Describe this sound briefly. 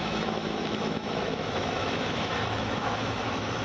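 Helicopter noise from rotor and engine.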